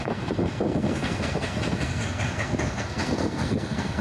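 Double-stack intermodal well cars rolling past: a loud, steady rumble of steel wheels on rail, with many rapid clicks and clacks.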